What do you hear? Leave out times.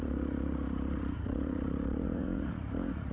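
Dirt bike engine running at low speed under light throttle on a slow trail ride.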